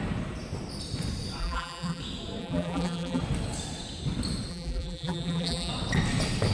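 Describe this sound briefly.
Basketball game on a hardwood court: a ball bouncing repeatedly on the floor, sneakers squeaking, and players' voices calling out, all echoing in a large hall.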